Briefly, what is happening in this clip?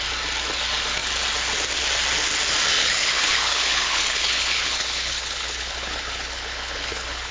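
Toy electric train running around its track.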